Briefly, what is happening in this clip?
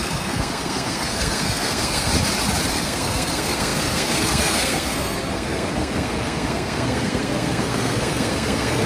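Istobal M'NEX 22 rollover car wash running a brush pass: its rotating brushes work over the car with water as the gantry travels, giving a steady rushing noise.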